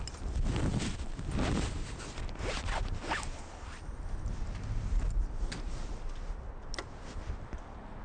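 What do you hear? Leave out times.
Loud, irregular rustling and scraping of clothing rubbing against a body-worn camera's microphone, with bursts of low rumble as the wearer moves.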